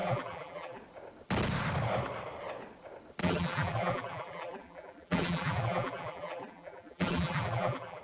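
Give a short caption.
Gunfire: heavy single shots, each dying away with a long echo.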